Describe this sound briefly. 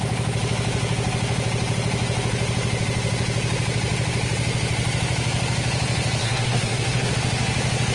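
Band sawmill's engine running steadily at an even speed, with a constant low hum.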